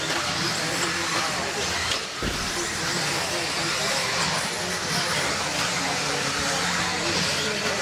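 Electric 1/10-scale RC off-road buggies racing on an indoor dirt track, their motors and tyres making a steady, even noise that mixes with the hall's voices.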